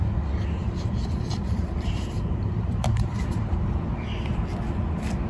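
Hands handling a wire and plastic door-trim parts: faint rubbing with a few light clicks, the clearest about two and a half seconds in, over a steady low hum.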